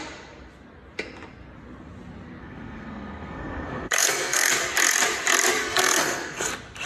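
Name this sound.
impact wrench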